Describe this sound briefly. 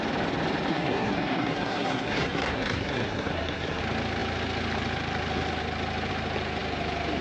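Telehandler's diesel engine running steadily as the machine lifts and moves a heavy load.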